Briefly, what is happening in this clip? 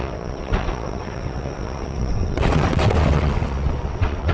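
Large aerial firework shells bursting in a rapid-fire sequence.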